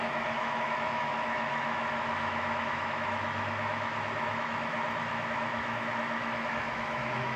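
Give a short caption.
Simulated truck diesel engine sound from the MFC-01 sound unit of a 1/14 Tamiya Scania R620 RC truck, running steadily as the model drives. Three short hisses come through.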